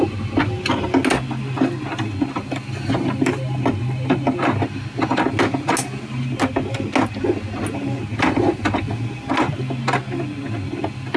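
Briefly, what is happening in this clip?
Screwdriver driving short self-tapping screws into 3D-printed plastic: irregular sharp clicks and small scrapes as the screw is turned and the driver regripped, over a steady low hum.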